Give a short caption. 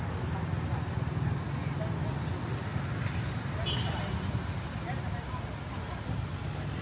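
Busy city street traffic: vehicle engines running in a steady low rumble.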